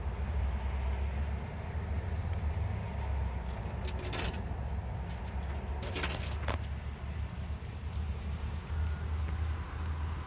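Coins dropped into a payphone's coin slot: two short runs of metallic clinks, about four and six seconds in, over a steady low rumble.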